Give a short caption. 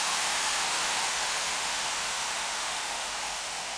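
Carbonated beer fizzing.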